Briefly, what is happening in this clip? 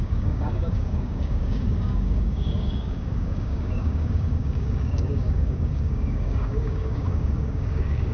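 Street traffic noise, a steady low rumble of passing and running vehicles.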